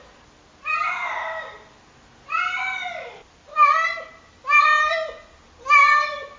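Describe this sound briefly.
Male cat's mating call.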